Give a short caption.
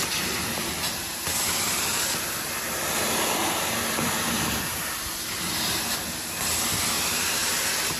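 Carpet extraction wand hissing as it is drawn over wet carpet.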